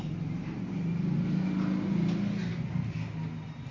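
A motor vehicle's engine running: a low drone that grows louder toward the middle and then fades.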